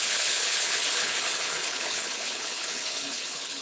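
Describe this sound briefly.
Water poured in a steady stream into a hot iron kadai of fried potatoes and flat beans, splashing into the pan.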